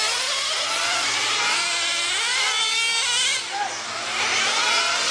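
Racing engines running on a track: several vehicles going by, their high engine notes rising and falling as they pass, with a short lull about four seconds in.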